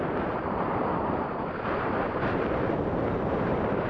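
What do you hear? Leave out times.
Strong wind buffeting the microphone.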